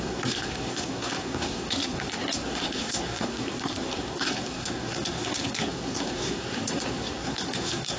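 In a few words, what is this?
trading cards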